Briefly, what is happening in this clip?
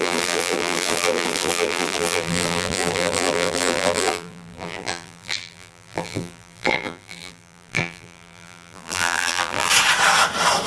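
Japanese ryoba pull saw ripping down the grain of hardwood held upright in a vise.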